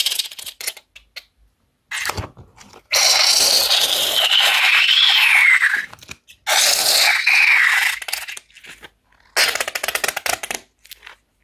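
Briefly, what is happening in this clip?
Slime squeezed out through the neck of a rubber balloon onto foam-bead bricks.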